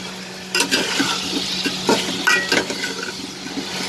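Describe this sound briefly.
Chicken, small potatoes and tomatoes sizzling as they fry in a metal pot, while a metal spatula scrapes and knocks against the pot in irregular clusters of strokes as the food is stirred. A faint steady hum runs underneath.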